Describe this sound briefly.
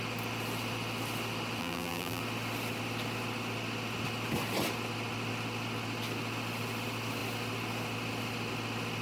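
Steady hum of an idling pickup truck, with dull thuds as sacks of horse feed are thrown onto its covered bed.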